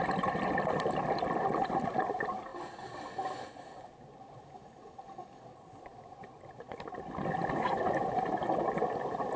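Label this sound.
scuba bubbles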